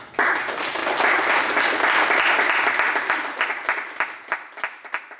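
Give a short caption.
Audience applauding.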